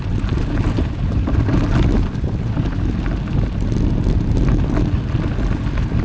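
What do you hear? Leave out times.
Wind buffeting the microphone on a moving mountain bike, over a low rumble of the ride.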